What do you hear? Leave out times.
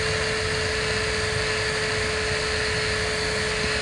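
Power drill running with its bit pressed against a painted rock.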